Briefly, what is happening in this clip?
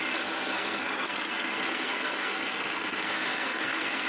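Drill press spinning a sanding drum, with a flat metal piece pressed against it: a steady abrasive sanding noise over the motor's hum.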